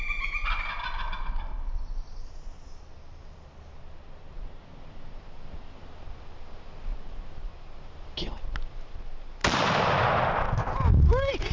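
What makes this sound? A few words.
turkey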